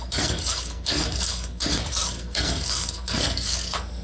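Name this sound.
chainsaw starter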